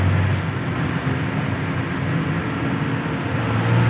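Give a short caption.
Motor vehicle engine running under way, with a steady haze of road and wind noise. The engine hum dips briefly a few times.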